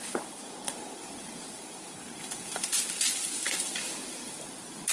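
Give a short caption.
Scattered sharp clicks and knocks at irregular intervals over a low background hiss.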